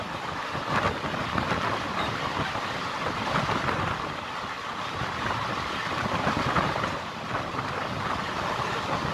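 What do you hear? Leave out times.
Indian Railways passenger coach running at speed on the track, heard from the coach window: a steady rolling noise of wheels on rails with a constant irregular rattle and clatter.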